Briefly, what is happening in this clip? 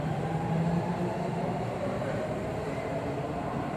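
Seibu 6000 series electric train pulling away through an underground station: its running rumble and a faint motor whine fade as it moves off.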